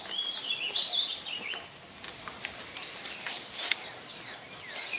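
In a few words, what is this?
bird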